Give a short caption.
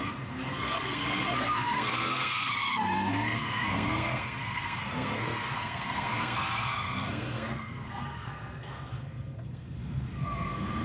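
Pickup truck engines revving up and down while spinning their rear tyres in burnouts and donuts, the tyres screeching and skidding on the pavement throughout.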